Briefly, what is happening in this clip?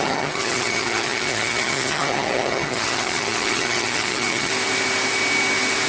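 Carpet-extraction machine's suction running steadily through the floor wand, with a steady hum and a high whine, broken by repeated short louder surges as the wand is worked across the carpet in strokes.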